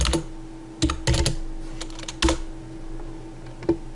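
Computer keyboard keys tapped in short, irregular clusters, typing a number into a settings field, over a faint steady hum.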